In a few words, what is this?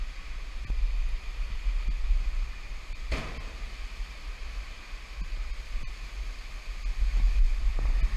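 flowing water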